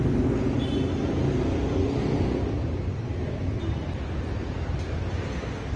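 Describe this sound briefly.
Steady road-traffic noise with a low rumble, mixed with people's voices talking nearby.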